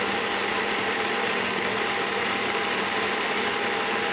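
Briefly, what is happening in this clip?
A Champ variable-speed countertop blender running steadily on high, pureeing chunks of mango, butternut squash, banana and dates in orange juice into a thick, creamy soup.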